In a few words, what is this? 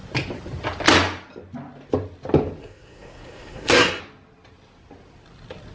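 staple gun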